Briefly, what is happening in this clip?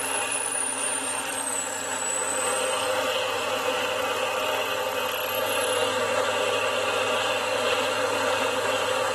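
CNC milling machine spindle running and its cutter milling an aluminium part, a steady mechanical whine over a constant hiss.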